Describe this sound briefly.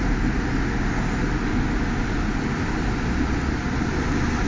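Downtown street traffic heard from a moving bicycle.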